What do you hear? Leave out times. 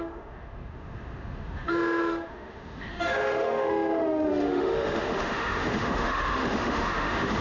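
NJ Transit Alstom PL42-AC diesel locomotive's horn.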